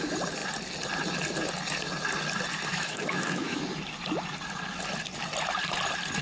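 Spinning reel being cranked to retrieve a lure, with a faint whirr and scattered small ticks, as a small hooked fish is reeled in. A few louder clicks come near the end.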